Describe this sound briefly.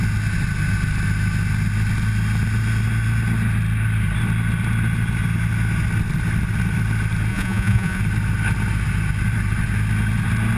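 Motorcycle engine running hard at track speed. Its note holds steady.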